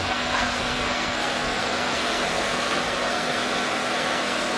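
Steady drone of an engine or machinery holding one low tone, over a constant wash of outdoor noise.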